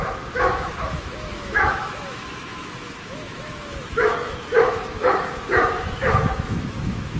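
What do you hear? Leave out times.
A dog barking in bouts of several quick barks, with short pauses between the bouts.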